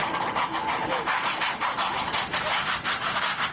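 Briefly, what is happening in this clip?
Beyer Peacock 0-4-0 and Haydock Foundry 0-6-0 industrial steam tank locomotives working hard up a steep bank with a goods train: rapid, heavy exhaust beats, the 'thrash' of a loco under full load, over the clatter of the wagons rolling past. The sound stays loud as the train passes and climbs on out of sight.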